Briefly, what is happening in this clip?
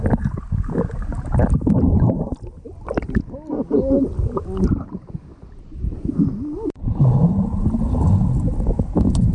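Rushing and gurgling river rapids heard through an underwater action camera: a loud, muffled churning with little treble, dipping briefly a few times.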